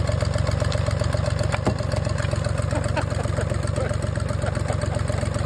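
Volvo Penta 2003 three-cylinder marine diesel idling steadily, with an even, rapid firing beat.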